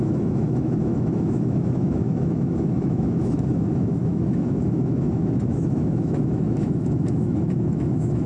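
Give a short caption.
Steady low roar inside the cabin of an Airbus A340-300 in flight, from its CFM56 turbofan engines and the air rushing past the fuselage, heard at a window seat over the wing. A faint, thin high whine runs through it.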